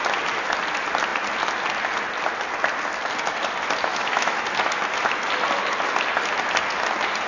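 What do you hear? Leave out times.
Audience applause: a dense, steady clapping that continues without a break.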